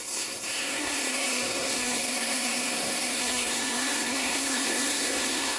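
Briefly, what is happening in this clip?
Small handheld electric motor device buzzing at a steady pitch with a harsh hiss, used as a sound instrument.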